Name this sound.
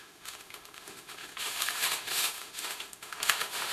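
plastic bag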